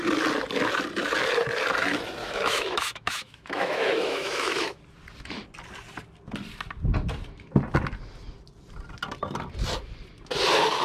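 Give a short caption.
Steel plastering trowel scraping across render on a wall in long continuous strokes.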